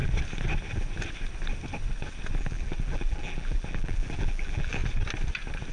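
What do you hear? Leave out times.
Mountain bike riding over a rocky dirt trail: tyres crunching on stones and gravel.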